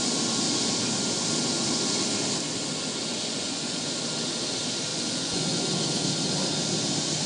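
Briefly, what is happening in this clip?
Tea-processing machinery running: a loud, steady mechanical noise with a strong hiss over it.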